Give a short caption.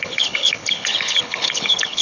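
Mistle thrush nestlings begging in the nest: a steady high-pitched chorus of calls, broken by short runs of fast ticking and a few sharp knocks.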